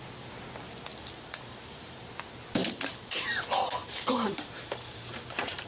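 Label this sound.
plastic bottle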